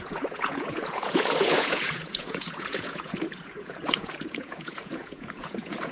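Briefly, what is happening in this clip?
A hooked gar splashing and thrashing at the water's surface as it is reeled in, with scattered sharp clicks and scuffs.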